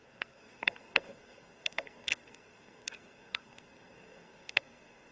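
Irregular sharp clicks and ticks from the handheld camera as it zooms and hunts for focus without locking on, about a dozen over a few seconds, the loudest a little over two seconds in.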